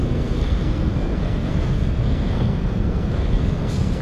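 A steady, loud rumbling noise without any tone, heaviest in the low end.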